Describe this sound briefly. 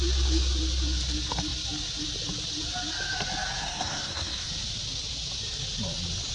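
Steady high-pitched drone of insects.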